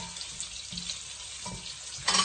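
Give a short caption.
Freshly added sliced onions sizzling in hot oil in a nonstick pot, stirred with a wooden spatula.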